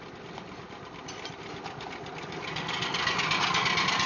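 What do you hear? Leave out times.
5-inch gauge ride-on steam locomotive running past with passenger trucks.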